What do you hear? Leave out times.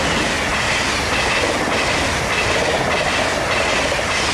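ČD Railjet express train passing at speed.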